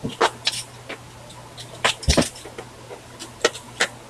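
About six faint, scattered clicks and taps from a small screwdriver and fingers on a laptop's display panel and its mounting screws as they are tightened. The loudest click comes about half a second in.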